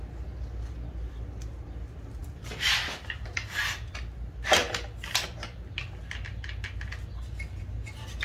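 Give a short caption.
Woodworking clamps being set and tightened on a glued-up cutting board: scattered sharp clicks and clacks from the trigger clamps and metal bar clamps.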